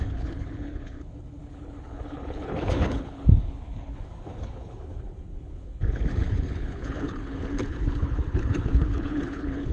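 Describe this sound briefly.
Mountain bike ridden on dirt singletrack, heard from the bike: wind on the microphone, tyre rumble and frequent small rattles and clicks.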